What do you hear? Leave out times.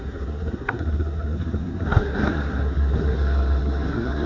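ATV engine running at low speed, its pitch rising and falling with the throttle, inside a concrete culvert. A few sharp knocks come through.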